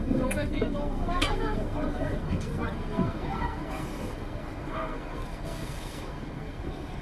Postauto nach Dornach für die Weiterfahrt ins Laufental und ins Oberbaselbiet
Postauto nach Dornach, Wandersocken und Familien, Geplauder, viele Rucksäcke und Wurst für die Feuerstellen